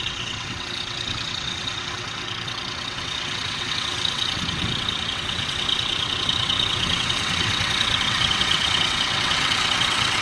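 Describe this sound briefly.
Airbus A320-214's CFM56 turbofan engines on final approach at low power.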